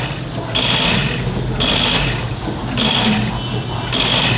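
Juki industrial sewing machine stitching in short runs, about one burst a second, each lasting about half a second, as the fabric is guided under the needle.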